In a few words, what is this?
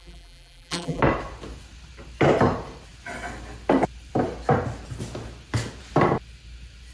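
wood knocks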